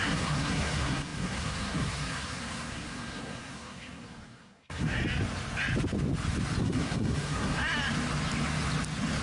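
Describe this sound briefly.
Ducks quacking now and then over a steady outdoor background.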